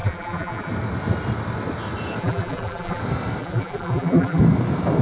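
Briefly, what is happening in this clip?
Wind rumbling on the microphone of a moving motorcycle, with the bike's engine and road noise in highway traffic underneath.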